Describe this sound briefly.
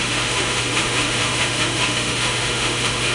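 Commodore 1571 floppy drive mechanism running faintly and steadily as it formats a disk, with a few light ticks from the head mechanism.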